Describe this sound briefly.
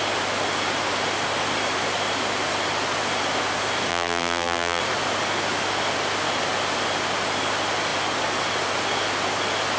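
Steady rush of flowing water, an even hiss.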